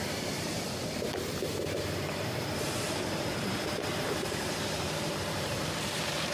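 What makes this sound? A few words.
ambience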